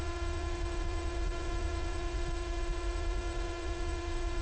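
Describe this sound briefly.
Steady electrical hum: a low buzz with a set of faint, unchanging higher tones above it, holding at the same level throughout with no other sound.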